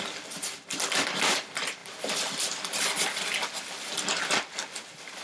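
Crinkling and rustling of a plastic shipping mailer and the plastic-bagged clothes inside as they are handled and pulled out, in irregular crackles.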